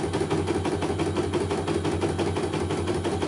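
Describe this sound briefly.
CNY computerized embroidery machine stitching a design at speed: a fast, steady needle rattle.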